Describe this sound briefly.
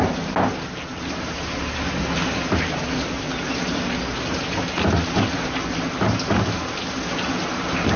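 Water from a tap spray running steadily onto a plastic cutting board while a knife fillets a sea bass, with several knocks of the knife and fish against the board.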